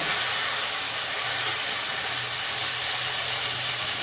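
Marinated prawns sizzling in hot oil in a steel pot: a loud, steady hiss.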